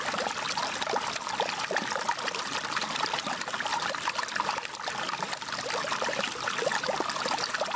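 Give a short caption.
Water trickling steadily.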